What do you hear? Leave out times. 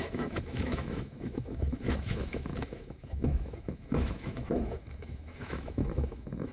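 Rubber shifter boot being worked loose by hand from the console opening: irregular rustling and scraping.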